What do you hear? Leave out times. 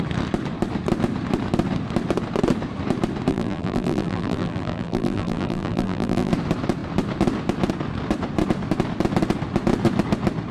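Fireworks display: a few scattered bangs.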